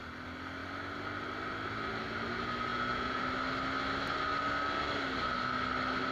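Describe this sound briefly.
Suzuki Gixxer SF 250's single-cylinder engine running under hard acceleration on the road, its note climbing steadily in pitch and getting louder.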